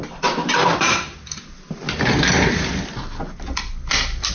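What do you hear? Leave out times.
Small metal clicks as the clutch boss nut is threaded on by hand.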